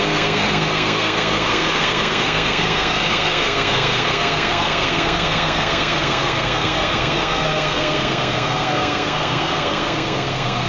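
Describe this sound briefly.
2021 VW Golf GTI Mk8's turbocharged four-cylinder running at speed on a chassis dyno, with the whir of its tyres on the rollers.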